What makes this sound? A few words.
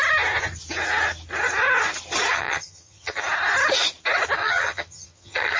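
kitten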